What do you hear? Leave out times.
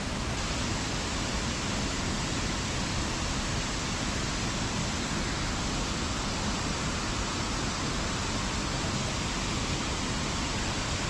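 Muddy floodwater rushing in a rain-swollen mountain stream, with runoff pouring off the rock face into it: a steady, loud rushing noise.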